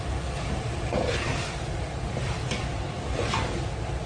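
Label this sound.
stirring pot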